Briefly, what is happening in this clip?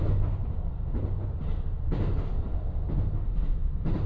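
A JR West 223-series electric train running, heard from inside the carriage: a steady low rumble with irregular clicks and knocks of the wheels on the track.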